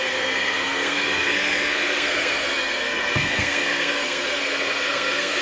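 Black+Decker Performance Helix hand mixer running steadily on speed 3, its dough hooks working a stiff bread dough, with a steady motor whir and hum; the mixer is vibrating hard under the load. A couple of brief knocks come about three and a half seconds in.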